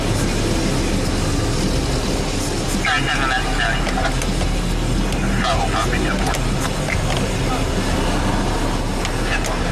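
Car driving, with steady engine and road rumble heard from inside the cabin. Short bursts of voices come through about three and five and a half seconds in.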